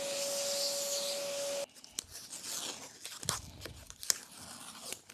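Shop vacuum running with a steady whine and hiss, cutting off suddenly about one and a half seconds in. Then masking tape is peeled off and crumpled, a run of small crackles and tearing sounds.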